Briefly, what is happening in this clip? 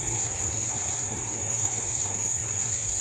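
Insects trilling in a steady, unbroken high-pitched drone, over a faint low rumble.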